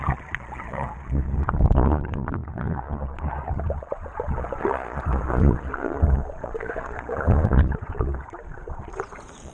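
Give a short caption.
Water heard from inside a GoPro's waterproof housing underwater.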